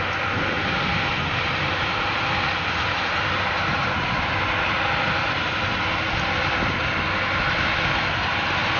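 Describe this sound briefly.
Fendt 936 tractor's six-cylinder diesel under steady load, pulling a CLAAS Quadrant 5300 large square baler that is picking up and pressing straw; a continuous drone of engine and baler machinery.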